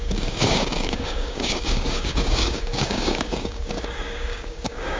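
Boots crunching and scuffing in snow, with the rustle of snow-camo clothing and coyote fur as the dead coyote is grabbed and lifted by hand: an irregular run of crinkles and scuffs.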